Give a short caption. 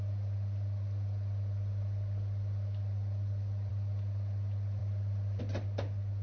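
Meatballs frying in hot oil in a pan, a steady sizzle over a loud steady low hum, with five brief clatters spread through it.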